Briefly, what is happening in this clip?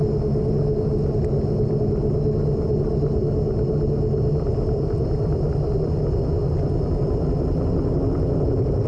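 Motor vehicle running at a steady pace: a continuous engine drone and road rumble that holds its pitch.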